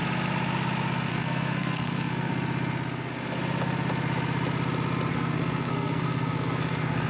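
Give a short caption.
Sawmill's engine running steadily.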